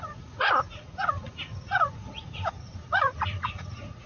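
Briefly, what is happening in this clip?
Female grey francolin (teetar) calling.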